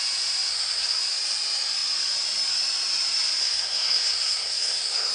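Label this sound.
torch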